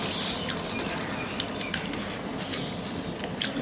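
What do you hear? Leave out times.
Close-miked eating sounds from rice and fish curry eaten by hand: wet chewing and lip smacks, with scattered sharp clicks and a few short squeaky ticks. Fingers squish the rice and curry on the steel plate.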